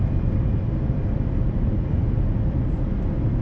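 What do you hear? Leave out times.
Steady low rumble of airflow and engines inside the cabin of an Airbus A350-900 on approach, with a faint steady hum.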